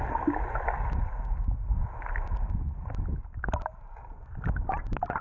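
Muffled underwater sound picked up by a submerged camera: a low, steady rumble of moving water, with several short clicks and knocks in the second half. It cuts off suddenly just before the end.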